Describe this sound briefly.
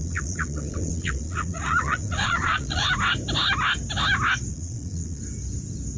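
Bird calls over a steady high insect hiss.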